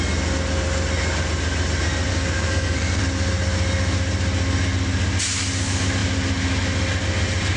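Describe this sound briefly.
Amtrak Pacific Surfliner train going by: the diesel locomotive's engine runs with a steady low hum and drone.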